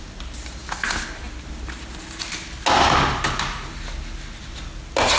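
Paper leaflets and cardboard packaging being handled: a light tap about a second in, a sharp slap about three seconds in as the leaflets are set down on the table, and a short scraping rustle near the end.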